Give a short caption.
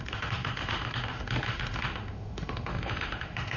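Typing on a computer keyboard: runs of quick keystrokes broken by short pauses, over a low steady hum.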